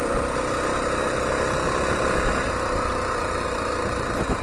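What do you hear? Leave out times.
1987 Honda XL600R's 589cc single-cylinder engine running steadily as the bike is ridden off-road, with a few short thumps along the way.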